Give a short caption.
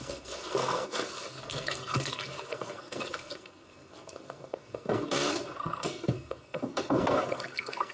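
A hand scrubbing and wiping water around the plastic drum of a twin-tub washing machine's spin dryer: water swishes and splashes among irregular rubbing strokes.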